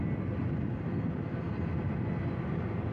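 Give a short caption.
Union Pacific freight train rolling past: a steady low rumble with a faint thin high tone above it.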